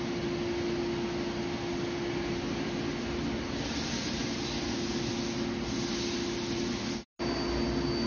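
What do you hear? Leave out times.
Hankook PROTEC-9NC heavy-duty CNC lathe running with a steady machine hum and a held tone.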